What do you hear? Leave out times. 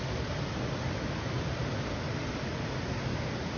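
Steady rush of a rain-swollen river pouring over rapids and a wide waterfall in high flow.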